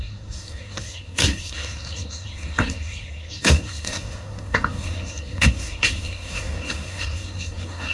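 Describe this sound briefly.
A long-handled digging tool with a metal blade strikes hard soil, digging a hole.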